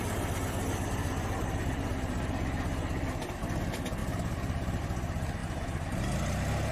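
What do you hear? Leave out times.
Ford Model T's 2.9-litre side-valve inline four-cylinder engine running steadily with an even, rapid low pulsing.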